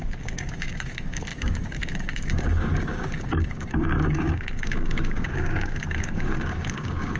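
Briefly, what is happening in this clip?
Muffled underwater noise picked up by a camera in the water: irregular surges of water movement, with scattered sharp clicks.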